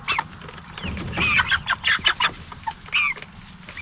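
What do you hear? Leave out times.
A flock of Cornish Cross broiler chickens, about six weeks old, peeping and clucking continually in short repeated calls, with an occasional low bump.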